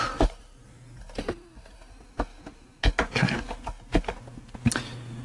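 Scattered keystrokes on a computer keyboard: a few separate clicks with a short run of typing in the middle.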